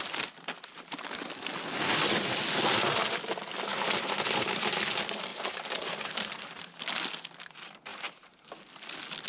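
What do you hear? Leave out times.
Drainage gravel poured from a bag over a perforated drain pipe.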